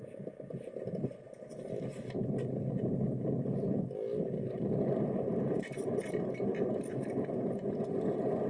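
Dirt bike engine running, heard muffled and rough through an old camcorder recording. It gets louder about one and a half seconds in and then runs steadily, with a brief rise and fall in pitch about three and a half seconds in.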